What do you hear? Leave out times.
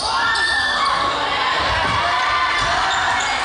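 Basketball game sounds: spectators and players shouting and cheering together.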